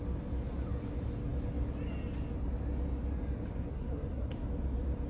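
Car ferry's engines droning steadily on board: a low rumble with a constant hum.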